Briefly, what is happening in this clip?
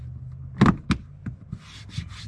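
Plastic dashboard trim panels of a 2014 Ford F-150 being handled and pressed into place by hand: rubbing and scraping with a few sharp clicks and knocks.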